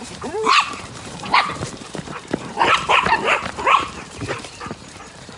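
Small herding dog giving short, sharp yips and barks. The loudest comes about a second in, then another, and a quick cluster follows around three to four seconds in.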